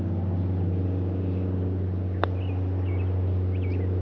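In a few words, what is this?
golf shot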